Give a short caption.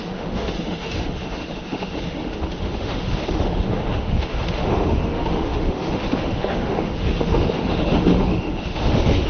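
Mountain bike descending a dirt trail: wind buffeting the GoPro's microphone over tyre noise, with the bike rattling and knocking over bumps throughout.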